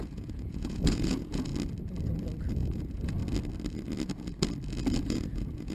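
Knobby-tyred mountain bike riding down a dirt forest singletrack: a steady low rumble of tyres rolling on the trail, with rattles and sharp knocks as the bike jolts over bumps, the loudest about half a second in and again near the end.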